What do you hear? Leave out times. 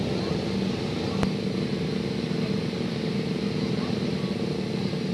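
Racing kart engines running slowly at a distance, a steady low hum.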